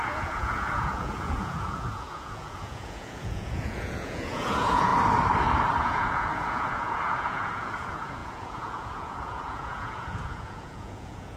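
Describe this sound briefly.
Road traffic.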